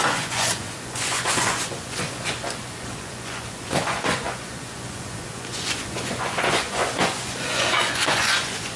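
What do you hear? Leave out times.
Scattered scrapes, rubs and light knocks of hands, wooden blocks and a pry bar being worked against a run-flat tire and wheel rim on a tire changer.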